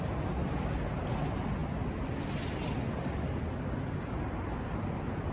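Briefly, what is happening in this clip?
Steady city street traffic noise.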